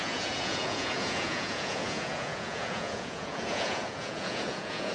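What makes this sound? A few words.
jet engine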